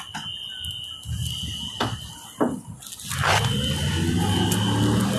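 Body-worn camera handling noise: a few sharp knocks and rustles in the first half, with a faint steady high tone throughout. About halfway through, a steady low rumble starts.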